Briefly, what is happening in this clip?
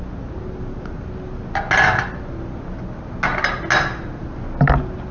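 Steel surgical instruments clinking against a stainless steel kidney dish as they are put down: a few separate clinks.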